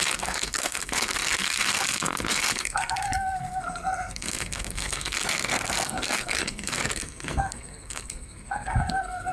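A foil snack packet crinkling as it is handled and pulled open, in two spells of dense crackling. Twice in between, an animal gives a drawn-out wavering call in the background.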